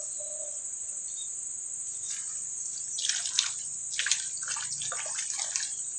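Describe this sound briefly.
Steady high-pitched insect chirring, with irregular bursts of rustling and splashing as a hooked snakehead is pulled in through the grassy water.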